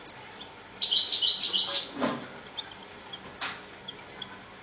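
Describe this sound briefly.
Caged European goldfinch singing.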